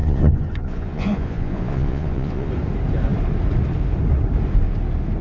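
Low, steady rumble of a bus's engine and wheels heard from inside the cabin as it drives up the ramp onto a ferry, with a couple of light knocks in the first second or so.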